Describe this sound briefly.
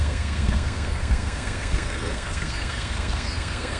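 Low rumble of the Bulleid rebuilt West Country class Pacific steam locomotive 34027 Taw Valley moving away, fading gradually.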